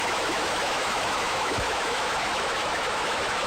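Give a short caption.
Loud, steady rushing water, like a waterfall or spillway.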